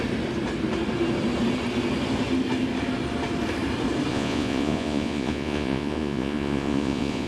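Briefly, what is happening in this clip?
Passenger coaches of a departing night train rolling past close by.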